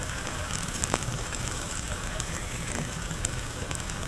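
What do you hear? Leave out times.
Stylus running in the unrecorded groove of a vinyl LP: steady surface crackle and hiss over a low hum.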